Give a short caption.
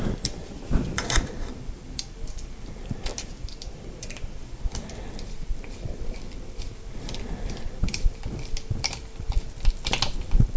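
Small body screws being set by hand into a folding knife's handle and driven in with a small screwdriver: scattered, irregular light metal clicks and taps.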